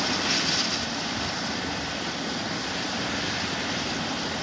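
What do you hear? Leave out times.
Airbus EC135 twin-turbine helicopter running at idle on the ground after landing: a steady turbine whine over a broad rush of engine and rotor noise, swelling slightly a few times.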